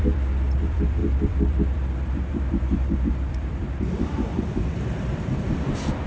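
Steady low machine rumble with a pulsing hum that comes in short groups of quick beats; the low rumble eases about halfway. A brief hiss comes about five and a half seconds in.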